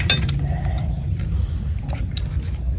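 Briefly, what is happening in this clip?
Metal spoons clicking and scraping against grilled shellfish shells and a plate, a scatter of small sharp clicks.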